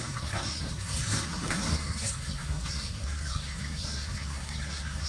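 Shallow running water gushing and splashing steadily through a pen crowded with frogs.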